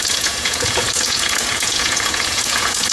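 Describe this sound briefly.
Hot oil sizzling and crackling as egg-roll-wrapped shrimp tempura rolls deep-fry in a saucepan. The crackle starts faint and grows louder as more rolls go into the oil.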